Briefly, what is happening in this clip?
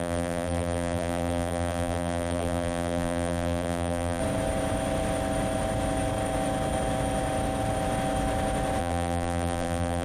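Steady drone of an aircraft's engines heard from on board, with a low rumble and several constant whining tones.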